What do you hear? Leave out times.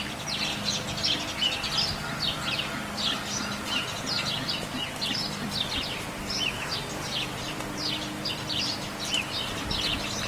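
Many birds chirping and singing without a break, over a low steady hum.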